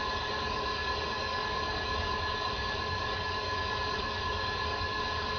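Electric potter's wheel running with a steady hum and a thin, constant whine over it.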